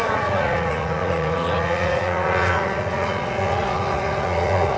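Outboard motors on small racing boats running at full throttle, a high whine that dips in pitch about a second in and then holds steady.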